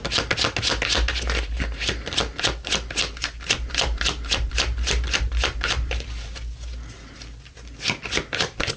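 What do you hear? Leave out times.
A tarot deck being shuffled by hand.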